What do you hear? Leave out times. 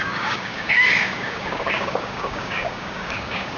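Wetland birds calling.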